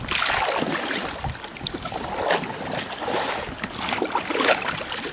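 Oars of an inflatable rowing boat dipping and pulling through river water, a splashy wash that swells with each stroke about every second or so.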